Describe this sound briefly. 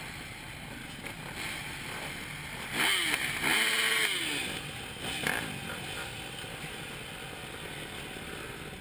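Several motocross bike engines running at low revs in a slow-moving queue.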